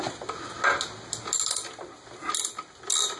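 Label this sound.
wrench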